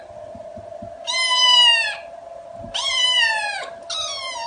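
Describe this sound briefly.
Tabby kittens meowing again and again: about eight high calls, each falling in pitch, over a steady background hum.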